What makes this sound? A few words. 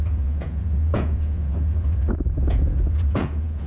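machine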